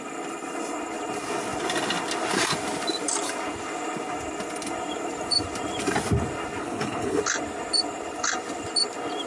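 A steady faint hum with scattered sharp clicks of camera shutters, one louder click about two and a half seconds in and a string of clicks in the second half, plus a single dull thump about two-thirds of the way through.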